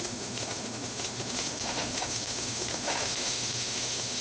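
Breakfast sausage pieces sizzling in a hot nonstick frying pan, a steady hiss with scattered small crackles.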